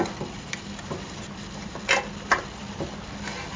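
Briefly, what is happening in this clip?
Handling noise from spring-ended metal retaining straps and a glass still boiler on a metal stand.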